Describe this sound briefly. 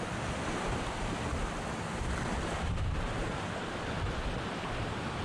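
Small waves lapping on a sandy shore, a steady wash of water, with wind rumbling on the microphone in a few gusts.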